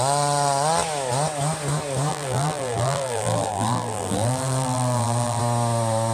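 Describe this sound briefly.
Chinese clone of a Stihl MS 270 two-stroke chainsaw cutting through a fallen tree trunk.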